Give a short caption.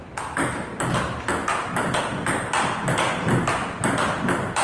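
Table tennis balls hit in quick succession.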